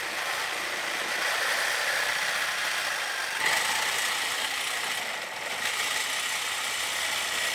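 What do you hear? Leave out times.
DeWalt corded reciprocating saw cutting through a chromoly steel bike frame's tubes, the blade running steadily against the metal.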